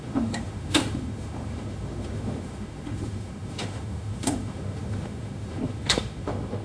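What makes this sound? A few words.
wire handling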